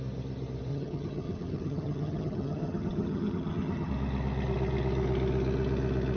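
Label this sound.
car exhaust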